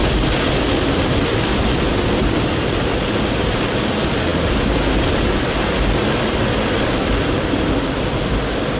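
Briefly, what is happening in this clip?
Heavy rain beating on a Mercedes G300 (W461) and water hissing under and around it as it drives through flooded streets, heard from inside the cabin over the low rumble of its OM642 V6 diesel.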